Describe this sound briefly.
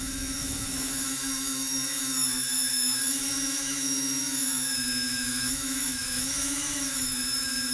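Brushless electric motors and propellers of an FPV multirotor drone whining steadily in flight, heard from its onboard camera.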